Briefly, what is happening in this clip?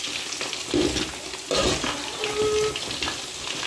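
Chicken kebab pieces deep-frying in hot oil in an aluminium kadai: a steady sizzle.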